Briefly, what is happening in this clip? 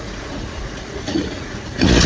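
Car engine running with a steady low rumble, heard from inside the cabin.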